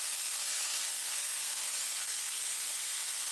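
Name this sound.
plasma cutter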